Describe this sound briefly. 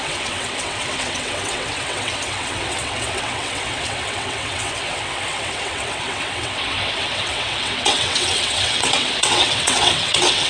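Chopped onion sizzling in hot oil in a metal wok.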